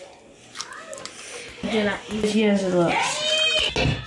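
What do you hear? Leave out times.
Soft, pitch-gliding vocal sounds from a child.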